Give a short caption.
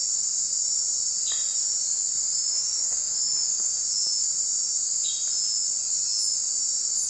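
Night insect chorus: a steady, high-pitched trilling of crickets.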